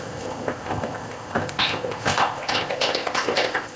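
Sizzix Big Shot die-cutting machine being hand-cranked, its rollers drawing a die-and-plate sandwich through to cut a shape from card. It gives a series of soft, irregular clicks and creaks.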